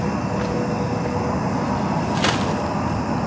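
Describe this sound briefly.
Steady hum of distant interstate traffic.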